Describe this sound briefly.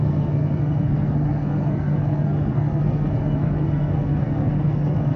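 A diesel locomotive engine running steadily at idle: an unchanging low hum with a faint high whine above it.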